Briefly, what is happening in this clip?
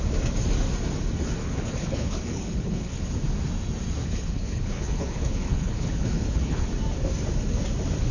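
A long mixed-freight train's cars rolling past: a steady rumble of steel wheels on rail with clicking over the joints.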